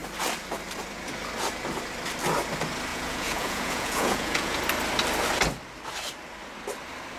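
A car engine running steadily, overlaid with irregular knocks and handling noise. A heavy thump comes a little past the middle, after which the low rumble drops away and the background is quieter.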